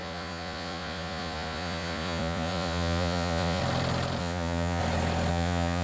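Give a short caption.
Kubota V2203 four-cylinder diesel engine of a Bobcat S130 skid steer running steadily.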